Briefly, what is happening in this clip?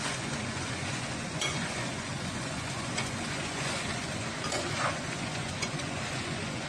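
Chicken egg fried rice being stirred in a hot non-stick pan: a steady sizzle, with a metal spoon knocking sharply against the pan a few times as the rice is mixed through.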